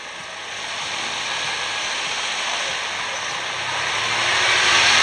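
Classic Porsche 911's air-cooled flat-six driving slowly past close by, its engine note growing louder as it draws level, over a steady rushing noise.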